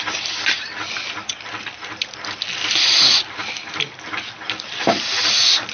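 Close-up eating noises: wet chewing and lip-smacking of a mouthful of rice, with a few sharp clicks and two short hissy stretches.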